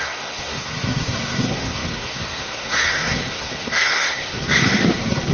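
A crow cawing in short raspy calls, about once a second from about three seconds in. Underneath, a German Shepherd is gnawing and chewing a raw, semi-frozen ostrich neck.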